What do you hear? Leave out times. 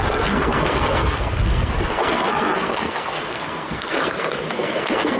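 Fast river current rushing around a kayak being paddled through a riffle, with wind on the microphone.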